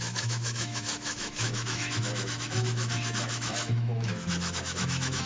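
A toothbrush scrubbing textured PVC faux-stone wall panels in rapid, even back-and-forth strokes, cleaning the grout haze off the stones.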